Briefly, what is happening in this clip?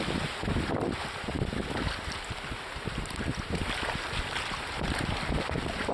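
Wind buffeting the microphone in irregular loud gusts, over a steady wash of sea water.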